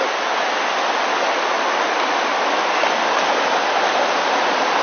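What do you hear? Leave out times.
Fast river current rushing and churning at the bank: a steady, loud hiss of flowing water.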